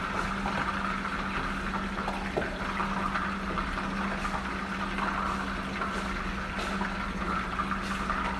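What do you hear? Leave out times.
Steady hiss of pans cooking on a gas stove, a frying pan under its lid and a steel pot, with a low steady hum underneath and a few light knocks.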